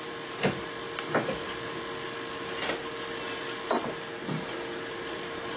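Sharp metal clicks and knocks as a thin steel rod is handled in a small vise and worked with pliers to bend it, about five strikes at uneven intervals, the loudest about three and a half seconds in, over a faint steady hum.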